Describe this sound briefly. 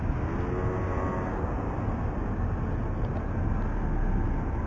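City street traffic: a steady low rumble of passing road vehicles.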